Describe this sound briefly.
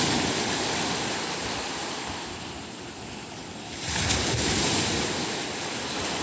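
Sea waves breaking on the shore.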